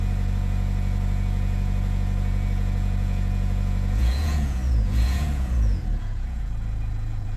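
Renault Clio IV engine idling on a cold-engine fast idle, a steady hum. Around the middle there is a stretch of uneven, wavering running with a few low thumps, and then it settles to a lower, steady idle.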